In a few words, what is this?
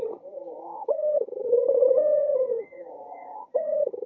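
dove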